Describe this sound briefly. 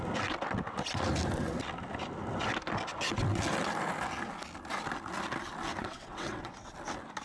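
Skateboard wheels rolling over rough asphalt.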